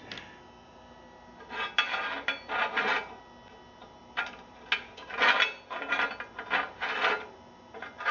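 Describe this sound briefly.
Steel parts and locking clamp pliers handled on a steel workbench: scattered clanks, knocks and scrapes.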